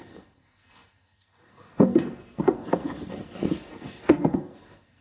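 Elephant calf's trunk rummaging through sliced sweet potatoes in a plastic feed tub: a quick run of knocks and clatters that starts about two seconds in and stops just before the end.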